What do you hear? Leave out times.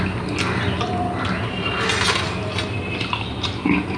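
Fingers mixing rice and curry on a steel plate: soft squelches and small clicks.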